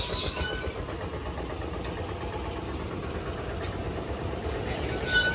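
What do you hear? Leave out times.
Engine-driven fairground ride machinery running with a steady, even drone.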